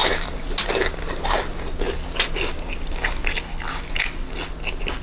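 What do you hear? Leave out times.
Crispy fried veggie roll being bitten and chewed: an irregular run of sharp crunches.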